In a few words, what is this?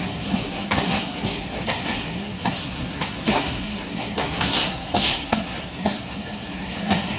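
passenger train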